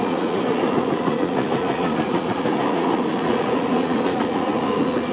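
Freight cars of a manifest train rolling past at speed, mostly covered hoppers: a loud, steady rumble of steel wheels on the rails.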